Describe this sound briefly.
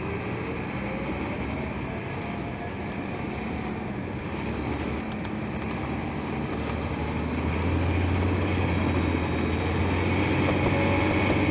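Detroit Diesel Series 60 engine and Allison B500 automatic transmission of a 2003 MCI D4500 coach, heard from inside the bus while it drives.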